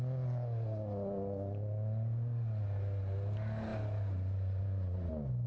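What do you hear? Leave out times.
Car engine revving hard through circle work on dirt, the revs rising and falling.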